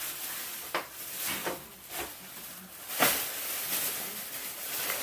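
Shopping bag rustling and crinkling as items are rummaged out of it, with a few sharper crackles, the loudest about three seconds in.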